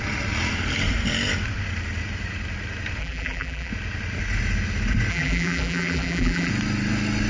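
ATV engine running as it rolls over a rocky dirt trail, with a couple of sharp knocks past the halfway point.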